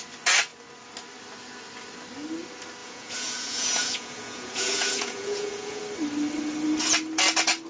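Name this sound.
power drill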